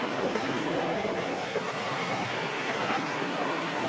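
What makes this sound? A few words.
microphone noise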